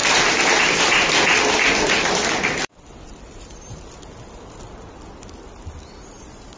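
Theatre audience applauding, dense clapping that cuts off abruptly about three seconds in, followed by a faint steady hiss.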